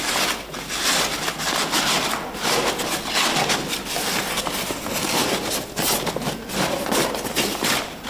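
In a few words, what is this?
roofing membrane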